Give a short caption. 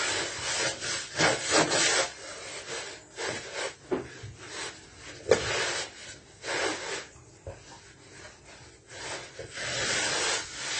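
Hands mixing and kneading flour and water into pizza dough in a wooden bowl: irregular dry scraping and rubbing swishes against the wood.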